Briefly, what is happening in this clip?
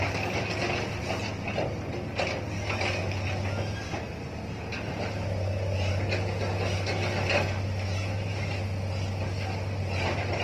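A heavy diesel engine running, a steady low drone that grows louder for a while and eases, with occasional sharp knocks and clanks.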